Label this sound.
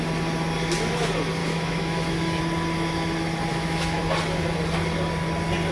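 machine hum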